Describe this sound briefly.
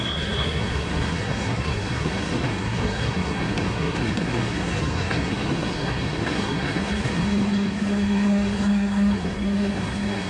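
Freight cars of a CSX mixed freight train rolling past close by, the wheels rumbling on the rails with scattered clanks and clicks.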